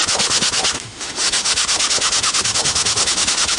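Canvas cloth rubbed in fast back-and-forth strokes along a leather belt's edge, burnishing it with burnishing agent to slick the edge over. There is a short break a little over half a second in.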